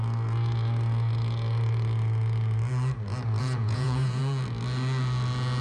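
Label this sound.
RC boat motor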